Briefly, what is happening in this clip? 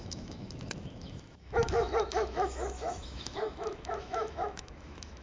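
Wood fire crackling with sharp pops.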